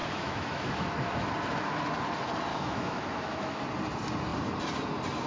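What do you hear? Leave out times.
Steady rolling road noise of riding along a paved city street.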